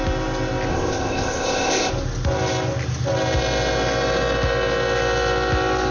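Locomotive horn sounding two long blasts, with a short break about two seconds in. The second blast stops about five and a half seconds in, over the low rumble of the train.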